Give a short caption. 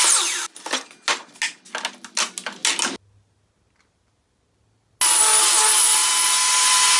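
Green painter's tape being handled on a wooden frame: light crinkling, rubbing and pressing.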